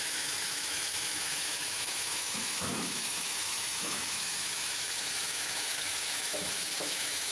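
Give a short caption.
Shrimp and onion sizzling in hot oil in a small nonstick frying pan, a steady hiss, with scattered light taps and scrapes of a wooden spatula stirring them.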